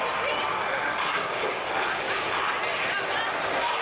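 Many overlapping voices of players and coaches talking and calling out at once, echoing in a large indoor sports hall.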